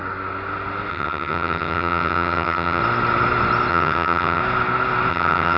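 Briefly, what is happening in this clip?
Street motorcycle engine pulling up a mountain road.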